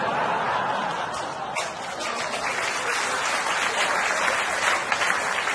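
Audience applause in a hall, breaking out suddenly after a punchline and holding steady for about six seconds before thinning out.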